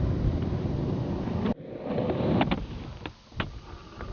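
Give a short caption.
Skateboard wheels rolling over asphalt and wooden ramps as a steady rumble, with several sharp clacks and slaps of the board hitting and landing.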